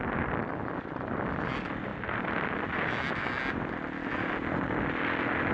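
Enduro dirt bike engine running under way across rough grass, heard through heavy wind buffeting on a helmet-mounted microphone.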